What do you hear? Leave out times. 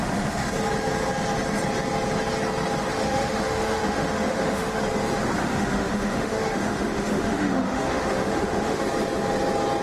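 Norfolk Southern diesel freight locomotive's horn blowing a chord in long blasts.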